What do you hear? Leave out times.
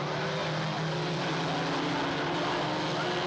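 A tight pack of short-track race trucks running at racing speed, several engines at once, loud and steady.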